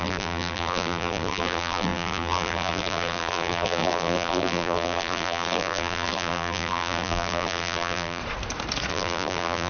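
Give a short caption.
A dog wading through shallow river water over stones.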